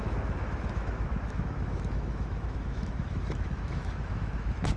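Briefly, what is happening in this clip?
Muffled, steady rushing and rumbling of water moving over a phone's microphone underwater.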